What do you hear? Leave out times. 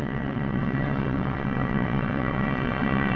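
Car horn sounding steadily, heard from inside another car driving toward it in the opposite direction, over road and engine rumble. The horn grows louder as the cars close and holds its higher approaching pitch.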